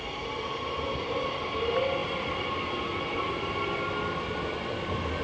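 DB class 442 (Bombardier Talent 2) electric multiple unit pulling away from a station platform. Its drive gives off a whine of several tones that slowly rise in pitch as it picks up speed, over a steady running rumble.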